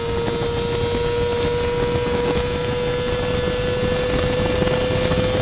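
Yamaha FZR 250 inline-four engine running at very high revs, near 16,000 rpm, as the bike accelerates at speed. It makes a steady high whine whose pitch climbs slowly.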